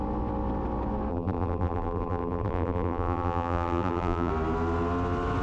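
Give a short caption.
Yamaha R1 inline-four sportbike engine under hard throttle with heavy wind rush on an onboard microphone.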